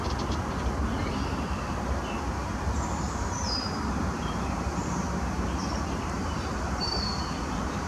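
Outdoor background: a steady low rumble, with small birds giving short high chirps and whistles now and then over it, some sliding down in pitch.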